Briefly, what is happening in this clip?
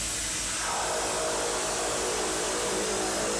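Seaplane's engines and propellers running steadily, loud inside the cockpit, as the aircraft moves across the water. A few short surges of rushing noise ride on top.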